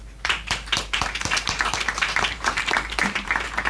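A small group of people applauding, with separate claps heard, starting about half a second in.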